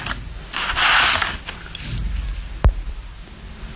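A soft breath-like rush of air about a second in, then a single sharp click near three seconds, over a low room hum.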